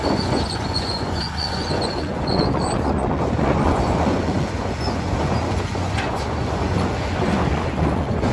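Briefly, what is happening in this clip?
Komatsu crawler bulldozer's diesel engine running under load as it pushes rocky soil.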